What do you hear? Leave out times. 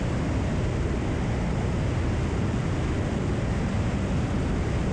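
Steady rush of wind and engine-and-propeller drone from a Cirrus SR22 in cruise flight, picked up by a microphone on the outside of the aircraft.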